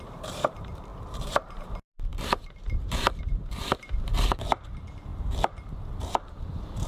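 Knife slicing onion into half rings on a cutting board: a sharp knock of the blade on the board roughly once a second, at an uneven pace.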